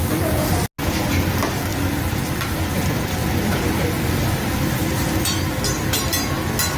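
Beef steaks sizzling on a hot teppanyaki griddle with a steady hiss, which cuts out briefly about half a second in. Near the end comes a quick run of metal clinks from the steel spatula and fork.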